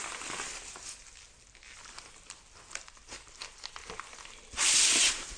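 Therm-a-Rest NeoAir XTherm Max inflatable sleeping pad being rolled up by hand: its thin fabric crinkling and rustling with many small ticks, and a louder rush of hissing rustle for about half a second near the end.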